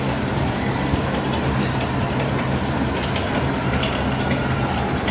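Steady low mechanical hum with a constant drone, with faint scattered ticks over it.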